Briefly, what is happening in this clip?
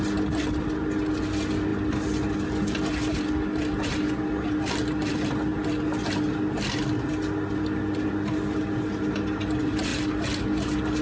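Industrial sewing machine stitching along printed lines on a paper pattern sheet. It runs with a steady motor hum and occasional short clicks from the needle and feed.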